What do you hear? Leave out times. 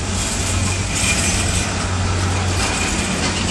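Slow-moving engineering train of hopper wagons rolling past, with a steady rumble and low hum from wheels and running gear.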